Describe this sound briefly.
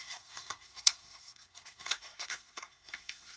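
A sheet of paper being folded and creased by hand: on-and-off rustling with a few sharp, crisp snaps as the folds are pressed.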